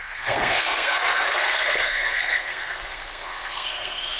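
Marinated chicken pieces going into hot oil with fried onions in a frying pan, sizzling, the sizzle starting about half a second in and fading after a couple of seconds. Two light knocks sound during it.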